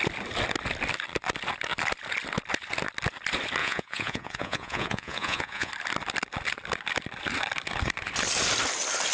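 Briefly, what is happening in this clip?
Dense, irregular rustling and crackling of grass and brush scraping against a dog-worn camera as the dog pushes through undergrowth.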